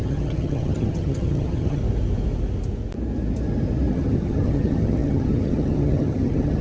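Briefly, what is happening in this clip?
Steady cabin noise of an Airbus A320-family airliner: a low engine-and-airflow rumble and rush heard from inside the cabin.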